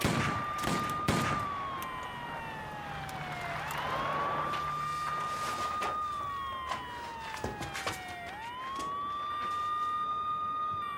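Three sharp gunshots in quick succession, about half a second in, the loudest sounds here. Under and after them a police siren wails, rising quickly, holding high, then sliding slowly down, about every four and a half seconds.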